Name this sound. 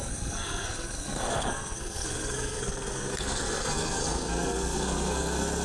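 minibike engine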